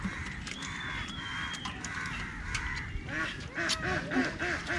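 A fast run of animal calls, about four a second, starting a little past halfway, over scattered clicks and knocks. A thin high tone sounds for about a second shortly after the start.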